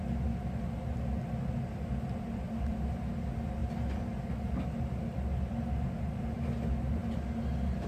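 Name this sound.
background hum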